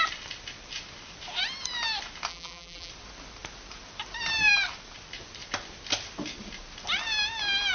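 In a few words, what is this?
cat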